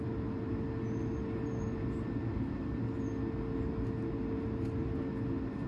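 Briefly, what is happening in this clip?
Cabin noise of an Airbus A220-300 taxiing, its Pratt & Whitney PW1500G geared turbofans at low taxi power: a steady low rumble with a humming tone that fades in and out several times.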